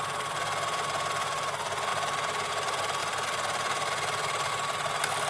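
Singer serger (overlocker) running at a steady speed, overlocking the leg seam of a pair of pants while its blade trims off the excess fabric.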